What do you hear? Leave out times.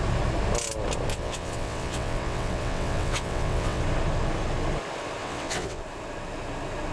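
Loud, steady rumble of typhoon wind buffeting the microphone over pounding surf.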